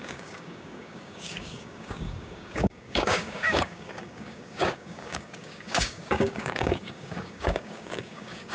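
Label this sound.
hoe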